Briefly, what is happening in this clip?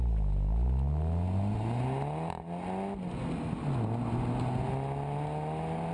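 The 2014 Volkswagen Golf GTI Mk7's 2.0-litre turbocharged four-cylinder engine and exhaust.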